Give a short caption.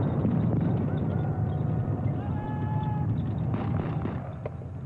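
Military armoured vehicle under way.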